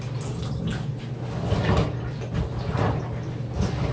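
Water sloshing and dripping in a bucket as a wet dyed silk dress is lifted and pushed back down into the dye bath, in soft, irregular splashes; the loudest comes about two seconds in.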